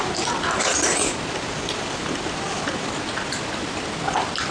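Fingers tearing and handling a fried egg, with a cluster of faint crackles about a second in and a few soft clicks near the end.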